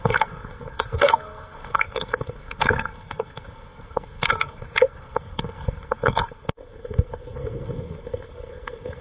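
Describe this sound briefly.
Small sea waves lapping and slapping at the waterline, irregular sharp splashes with brief gurgles over a faint wash of water.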